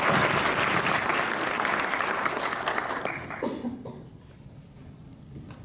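Audience applauding in a hall, dying away about three and a half seconds in.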